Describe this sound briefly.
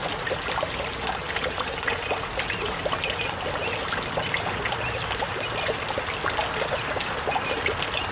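Water from a small pond fountain and spitter splashing and trickling steadily into a backyard pond, with a dense patter of droplets.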